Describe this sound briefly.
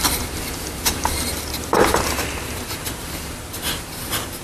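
Small walnut and maple box parts being handled, fitted together and set down on a workbench: light wooden clicks, taps and rubbing.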